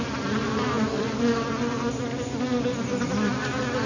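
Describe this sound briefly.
Honeybees buzzing over an open hive: a dense, steady hum of many bees whose pitch wavers as they fly around the exposed honey frames.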